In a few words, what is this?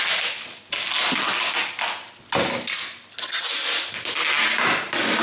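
bubble wrap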